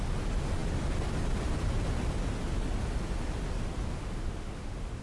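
Brown noise from a web-based noise generator: a steady noise with no pitch, strongest in the deep bass and thinning toward the treble. It fades down near the end as the volume is lowered.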